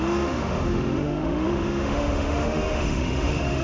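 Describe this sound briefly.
Dirt bike engine running steadily at low revs.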